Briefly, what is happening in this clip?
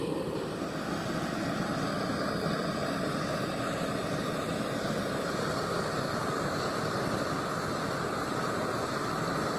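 LPG gas burner with a 45 mm nozzle running steadily as it fires a brick forge.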